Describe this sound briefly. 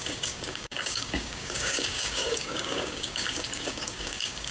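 Close-up eating sounds: biting and chewing glazed roast meat off the bone, with wet mouth sounds and irregular small clicks and crackles as the meat is torn apart by hand.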